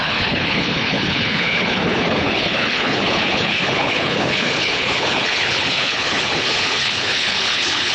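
The four turbofan jet engines of a C-17 Globemaster III as it passes low directly overhead: a steady, even jet engine noise with no breaks.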